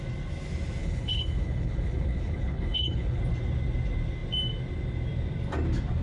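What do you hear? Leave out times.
Interior of an Otis traction elevator car: a steady low hum from the car.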